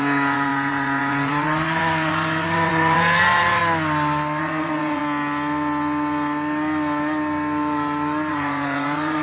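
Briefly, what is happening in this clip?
Snowmobile engine running under way, its pitch rising and falling a little with the throttle.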